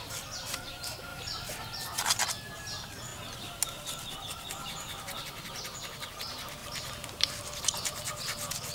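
Knife scraping and slicing as hide is cut away from raw meat, with a few sharp clicks. Short, repeated falling bird chirps run throughout behind it.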